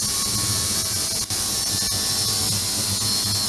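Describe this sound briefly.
Ultrasonic cleaning tank driven by 38 kHz and 72 kHz transducers, with the water cavitating and giving off a steady hiss with faint whining tones.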